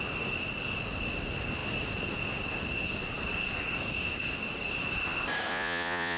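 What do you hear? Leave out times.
Jet engines running with a steady high whine over a roar, in three takes that change abruptly. KC-135 Stratotanker turbofans come first.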